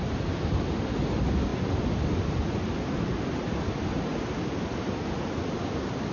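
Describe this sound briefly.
Ocean surf breaking and washing up a sandy beach.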